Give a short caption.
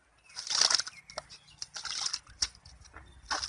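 Bare hands scooping and slapping wet mud and water in a shallow hole, giving irregular sloshes and splashes with short pauses between them.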